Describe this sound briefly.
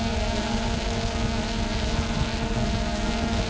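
Drone's electric motors and propellers running with a steady whining hum over a rush of air, loud and close on the drone's own camera microphone as it hovers.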